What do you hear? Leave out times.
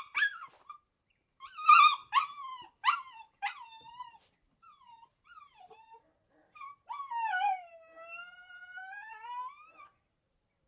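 A puppy whining and crying in irregular bursts of high-pitched, gliding cries with short pauses between.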